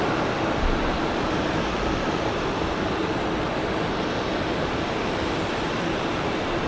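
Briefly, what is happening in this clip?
Jet airliner engines at an airfield. First a Boeing 777-300ER runs along the runway.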